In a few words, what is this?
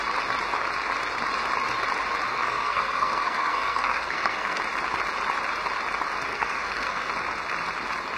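applause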